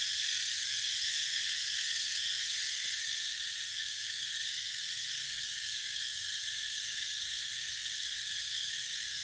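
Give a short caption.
Loud, steady chorus of insects buzzing in several high pitch bands at once.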